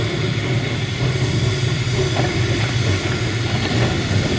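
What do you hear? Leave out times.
Narrow-gauge steam locomotive hissing steam at rest.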